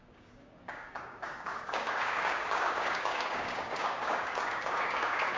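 Audience applause: a few scattered claps about half a second in, building to steady clapping.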